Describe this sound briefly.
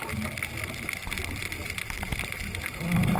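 A scuba diver breathing through a regulator underwater.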